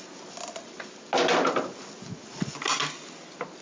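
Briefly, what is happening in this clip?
Dishes being handled: a few sharp clinks and knocks of a plate and pan on a glass-topped table after a quiet start.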